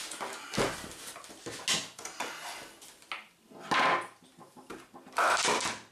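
Hard plastic vacuum cleaner housing being handled and worked with a screwdriver: a string of irregular knocks, clicks and short scrapes of plastic against plastic and metal.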